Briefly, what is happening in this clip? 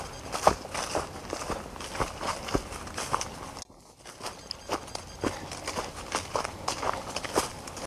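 Footsteps of a person walking at a steady pace on a dirt trail overgrown with leafy plants, with scuffs and rustling at each step.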